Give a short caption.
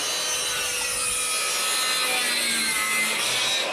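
Electric power saw cutting through wood.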